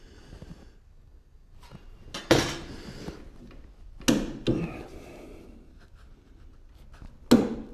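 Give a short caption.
Workshop handling sounds as a small metal clamp and a wooden fence strip are set and pressed onto a fibreboard panel on a wooden workbench.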